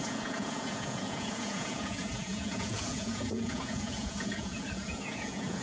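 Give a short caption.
Safari vehicle's engine idling, a steady low hum.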